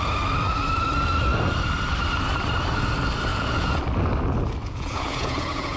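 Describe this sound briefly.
CYC X1 Pro Gen 2 mid-drive e-bike motor whining as it drives the mountain bike on the throttle alone.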